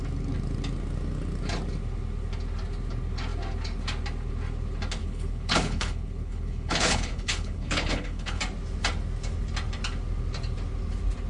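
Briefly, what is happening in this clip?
Heavy truck engine idling steadily.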